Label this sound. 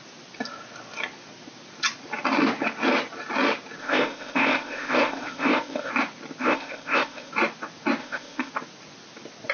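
chewing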